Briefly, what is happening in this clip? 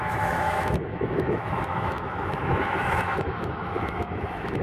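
Home-built hovercraft running across open water, its engine and fan droning steadily, with wind buffeting the microphone.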